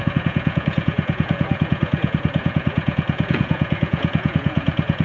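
Small petrol engine of a 1/5-scale Stridsvagn S (Strv 103) model tank idling with an even chugging beat, about eleven pulses a second.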